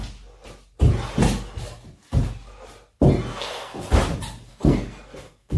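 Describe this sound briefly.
Bare feet and hands landing on a tiled floor during jumping floor exercises.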